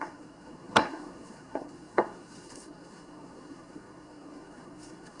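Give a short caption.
A kitchen knife being set down on a counter.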